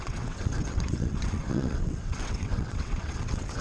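Giant Reign mountain bike ridden fast down a dirt trail: wind rumbling on the microphone, tyres rolling over dirt, and the chain and frame rattling and knocking steadily over the bumps.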